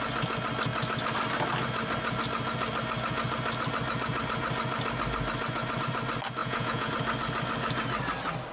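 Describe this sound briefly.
Bernina 117-K sewing machine sewing at a steady speed.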